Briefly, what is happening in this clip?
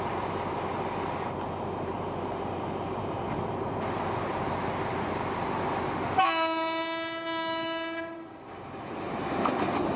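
Thai State Railway Alsthom diesel-electric locomotive 4133 approaching at the head of a passenger train, its engine and wheels giving a steady rumble.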